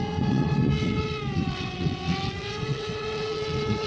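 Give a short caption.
Parkzone Icon A5 RC plane's electric motor and pusher propeller whining steadily in flight.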